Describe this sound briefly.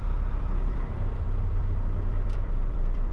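Semi-truck's diesel engine running at low speed while the truck reverses, heard from inside the cab as a steady low engine note.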